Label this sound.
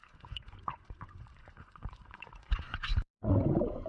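water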